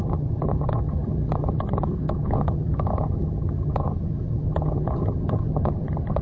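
Car driving, heard from inside the cabin: a steady low road and engine rumble, with frequent sharp clicks and rattles over it.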